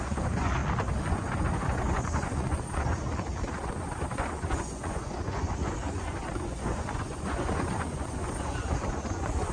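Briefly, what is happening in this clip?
Running noise of a moving Mumbai suburban electric local train, a dense low rumble with wind buffeting the microphone.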